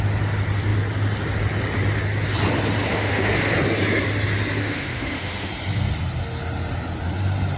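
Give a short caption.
Small waves washing onto a sandy shore.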